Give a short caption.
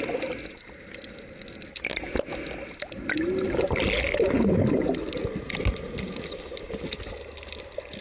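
Muffled underwater sound heard through a camera's waterproof housing.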